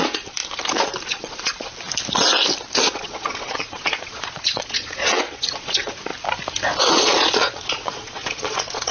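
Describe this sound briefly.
Close-miked eating: biting into and tearing braised spicy lamb ribs off the bone with the teeth, with irregular chewing, smacking and crunching sounds.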